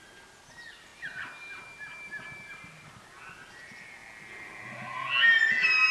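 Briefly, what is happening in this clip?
Rutting bull elk bugling.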